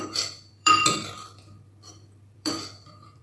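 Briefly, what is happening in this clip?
Metal spoon and fork clinking and scraping against a ceramic plate during eating, in separate irregular strokes.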